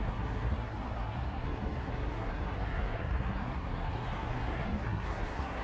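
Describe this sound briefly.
Car driving on a wet road: a steady low engine drone under tyre noise.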